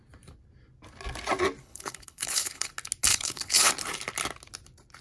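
Foil wrapper of an Upper Deck hockey card pack being torn open and crinkled. Irregular crackling starts about a second in, loudest in two bursts near the middle.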